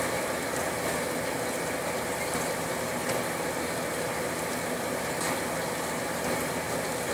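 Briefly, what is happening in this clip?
A steady mechanical hum under an even hiss, with a few faint scattered clicks.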